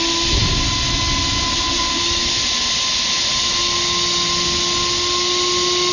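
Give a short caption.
Brushless drone motor spinning a propeller with a 3D-printed PLA guard ring fixed to its blade tips, running on a test stand. It gives a steady whine over an airy hiss, its pitch creeping slowly upward as the throttle is raised.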